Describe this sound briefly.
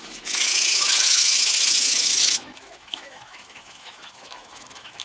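Hand sanding or rubbing of a wooden knife handle (guayubira and marmelero scales).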